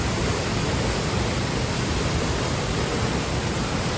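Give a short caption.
Athabasca Falls: a large waterfall and its rapids making a loud, steady rush of water.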